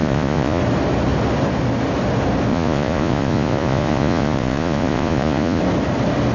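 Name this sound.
machinery hum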